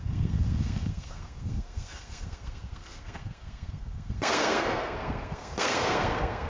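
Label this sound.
firecracker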